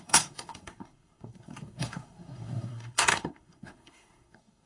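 A steel ammo can being opened: a sharp metallic clack as the latch is flipped open, then knocks and a scraping clatter as the metal lid swings up and the box is handled.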